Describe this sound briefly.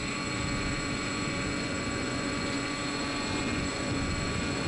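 Electric motor and propeller of a Skywalker X5 FPV plane running steadily, heard from its onboard camera.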